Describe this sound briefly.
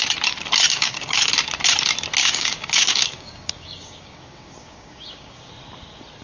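Steel finger blades of a replica Freddy Krueger glove clinking and scraping: a few single metallic strikes.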